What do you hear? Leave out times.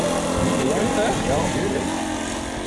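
Engine of a radio-controlled model airplane droning steadily in flight, fading as the plane flies away.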